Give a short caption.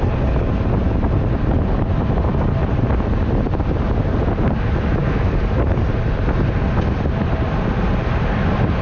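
Wind rushing over a microphone mounted on a road bike riding fast, a steady loud low rumble.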